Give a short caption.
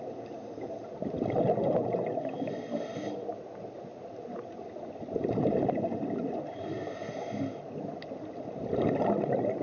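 Scuba regulator breathing.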